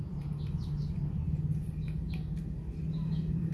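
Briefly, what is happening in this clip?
Scattered small plastic clicks as a cable tie is fed through the hole of a plastic suction-cup mount and handled. Under them runs a steady low background hum, with faint bird chirps.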